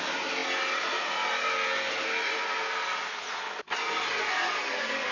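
Reciprocating saw running steadily as it cuts through the rusted sheet steel of a car's inner fender panel, with a brief break about three and a half seconds in.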